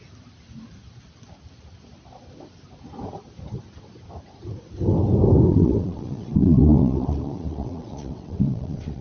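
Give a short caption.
Thunder.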